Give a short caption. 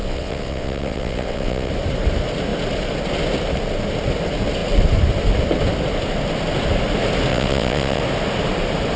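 Hurricane wind and rain as a steady rushing noise, with heavy gusts rumbling on the microphone.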